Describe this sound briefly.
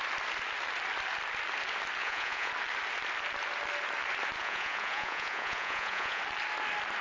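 Loud, steady audience applause that holds without a break.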